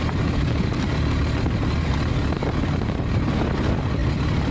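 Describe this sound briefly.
A BMW R1250GS boxer-twin motorcycle being ridden, its engine running steadily along with road noise.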